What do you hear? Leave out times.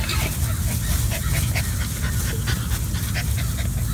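Six-week-old German Shepherd puppies panting as they play in the grass, with many small ticks and rustles throughout over a steady low rumble.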